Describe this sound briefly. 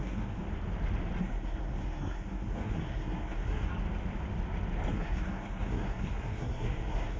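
Alco RS32 diesel-electric locomotive moving slowly past, its diesel engine running with the wheels rolling over the track.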